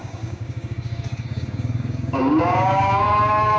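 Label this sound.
amplified voice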